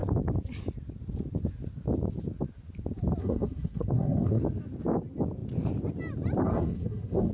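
A young child fussing and whining in short high-pitched cries, over a continuous low rumble of handling and wind noise on the phone's microphone.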